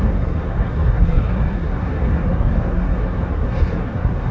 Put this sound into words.
Soundscapes > Urban
Ferry between Dauphin Island and Fort Morgan, Alabama docking. Summer late afternoon, engines, passengers, seagulls, wind.